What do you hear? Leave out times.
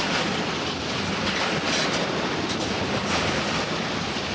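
Freight train wagons rolling past close by: a steady rumble of the train with wheels clacking irregularly over rail joints and the odd squeal from the wheels.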